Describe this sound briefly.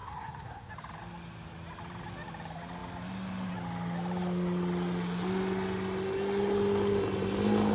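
Large birds give a series of short, rough, rolling calls over the steady drone of a radio-controlled Ultimate AMR 60 biplane's motor and propeller as it hovers.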